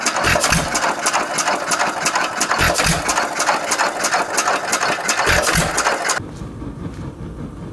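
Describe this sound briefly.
Fairbanks Morse Z headless hit-and-miss stationary engine running: a fast steady clatter from the engine's works.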